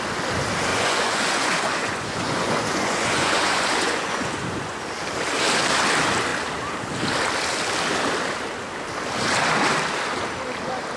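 Small sea waves washing, with wind buffeting the microphone; the wash swells and fades every few seconds.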